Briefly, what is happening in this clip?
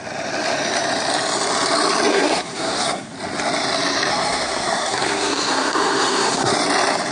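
Radio-controlled toy car driving along the road, its small motor whirring.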